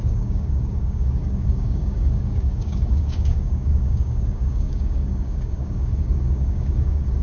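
Steady low rumble of a car's engine and tyres, heard from inside the cabin while driving slowly on a narrow, rough farm road, with a few faint clicks about halfway through.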